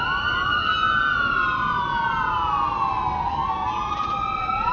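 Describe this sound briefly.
Emergency vehicle sirens wailing, two or more at once, their rising and falling tones overlapping out of step.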